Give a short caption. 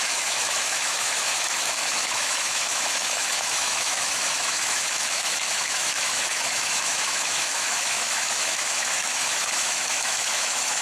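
Small garden waterfall spilling over stacked stone ledges into a pond, with a bubbling fountain stone: a steady splashing trickle of water.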